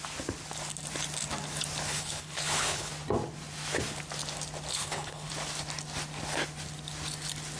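Hands working a raw turkey leg in a plastic bowl, pushing garlic into the cuts in the flesh: soft, irregular handling noises with scattered small knocks, two sharper ones about three and three and a half seconds in, over a steady low hum.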